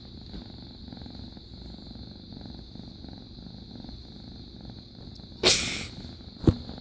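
Domestic cat purring right against the microphone, a steady low pulsing rumble. Near the end a brief loud burst of noise, then a sharp click about a second later.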